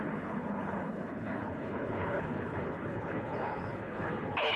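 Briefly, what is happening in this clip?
Boeing 777 with GE90 engines at takeoff power, rolling down the runway and climbing away.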